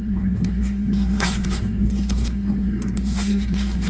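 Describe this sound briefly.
A hardcover picture book's cover being turned open.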